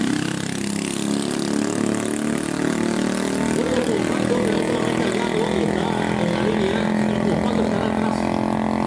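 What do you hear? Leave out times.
Junior dragster's single-cylinder engine at full throttle on a pass down the drag strip.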